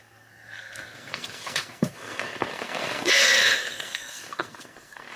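A few soft clicks and rustles as a hardcover book is handled and shut, then a loud, wheezy, breathy exhale about three seconds in.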